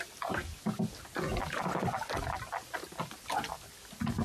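A fishing handline being hauled in by hand over the boat's side: a string of irregular soft clicks, rubs and scrapes.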